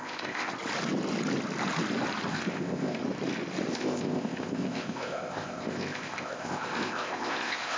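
High storm-surge river water lapping and sloshing, with wind buffeting the microphone, as a rough, uneven rush. One sharper, louder hit comes near the end.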